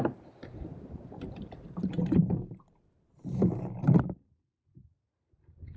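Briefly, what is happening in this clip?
Irregular knocks, clatter and rustling of fishing gear being handled aboard a kayak: the rod and line knocking against the hull. It comes in three bursts with short gaps between them.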